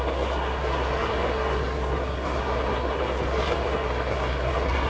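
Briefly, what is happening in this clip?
Cable yarder's engine and winch running steadily as the carriage is hauled along the skyline: a continuous machine drone with a whine of several steady tones.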